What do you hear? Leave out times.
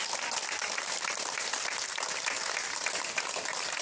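Crowd applauding.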